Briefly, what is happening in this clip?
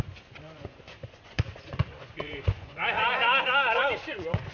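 A futnet ball being kicked, headed and bouncing on a dirt court in a rally, giving sharp irregular thuds throughout. Players' shouts come in between.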